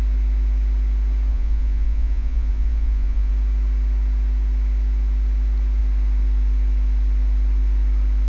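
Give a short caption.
Steady low electrical hum with two fainter steady tones above it, unchanging throughout; no other sound.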